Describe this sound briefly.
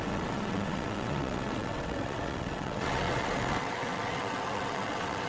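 Helicopter engine and rotor noise, loud and steady.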